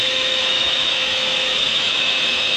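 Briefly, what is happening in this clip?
Parkside PNTSA 20 Li A1 20 V cordless wet and dry vacuum running steadily with a constant whine and airy hiss as its nozzle sucks water off plastic sheeting.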